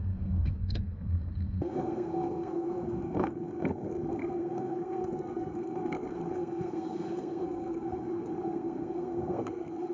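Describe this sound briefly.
TerraTrike recumbent trike rolling along pavement: a steady hum with road noise and many small clicks and rattles from the trike.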